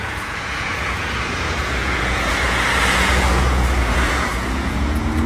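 Road traffic: a vehicle passing close by, its low rumble and tyre noise swelling to loudest about halfway through, then easing off.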